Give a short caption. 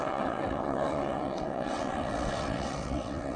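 Radio-controlled T-45 Hawk model jet's engine whining and spooling up.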